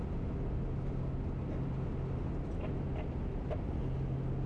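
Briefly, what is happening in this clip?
MAN 4x4 truck's diesel engine running steadily as the truck drives at road speed. The sound is a loud, constant low drone mixed with road and wind noise.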